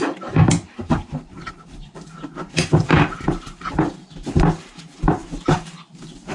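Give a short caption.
Gloved hands working on a mountain bike suspension fork: irregular knocks, clicks and rubbing of the metal fork parts against each other and the bench.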